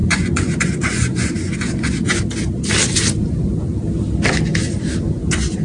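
Large paintbrush stroking across watercolour paper: a string of faint, short scratchy swishes of the bristles, with one longer stroke about halfway through.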